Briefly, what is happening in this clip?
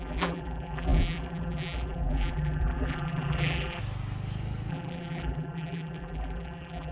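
Street traffic on a paved street.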